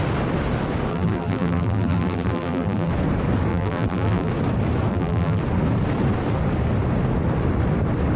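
Steady, loud wind noise on an action camera's microphone from a moving motor scooter at around 40 to 60 km/h, mixed with the scooter's running and road noise.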